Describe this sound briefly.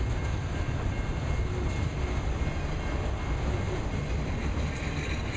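Autorack freight cars rolling past close by: a steady heavy rumble and clatter of steel wheels on rail.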